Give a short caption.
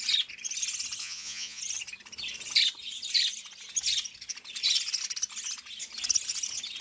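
A flock of budgerigars chirping and chattering continuously, many high-pitched chirps overlapping with no break.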